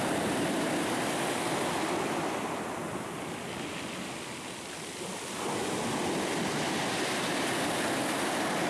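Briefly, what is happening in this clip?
Sea surf breaking and washing over a pebble beach.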